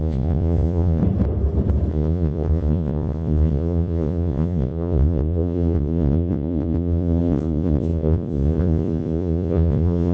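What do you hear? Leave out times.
Passenger train running at speed, heard from inside the carriage: a steady low rumble of wheels on the rails, with a faint hum that comes and goes.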